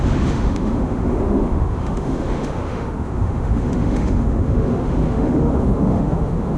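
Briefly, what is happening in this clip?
Wind buffeting an outdoor microphone.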